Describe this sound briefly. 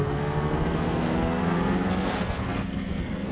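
Yamaha R1 inline-four engine running under way, its pitch rising and falling as the throttle is rolled on and off through the bends.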